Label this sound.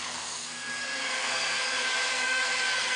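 power drill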